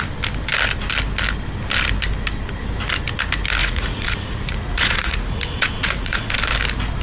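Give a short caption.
A plastic 3x3 Rubik's cube being turned by hand: its layers click and clack in quick irregular bursts of several turns.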